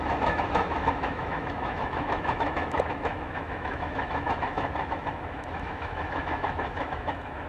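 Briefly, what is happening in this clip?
Steam locomotive hauling a train of coaches past and away, the running sound of engine and coaches fading slowly as the train recedes.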